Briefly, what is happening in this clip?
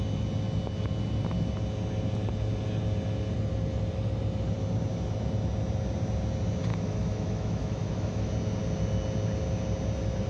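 Steady cabin drone of an Embraer E175 airliner in flight, heard from a seat beside the wing: its wing-mounted GE CF34-8E turbofan engines and the airflow, with a low hum and a steady higher tone.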